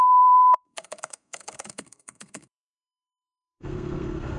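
A steady test-card beep lasting under a second, followed by a run of faint, scattered clicks like typing and then silence. About a second before the end, the dirt bike's engine and wind noise come in, steady and moderate.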